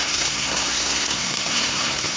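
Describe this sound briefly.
Robotic laser welding station at work, giving a steady, even hiss.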